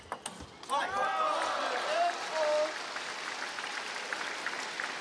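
Table tennis ball ticking back and forth off bats and table for about a second, then the arena crowd cheers and applauds as the point ends.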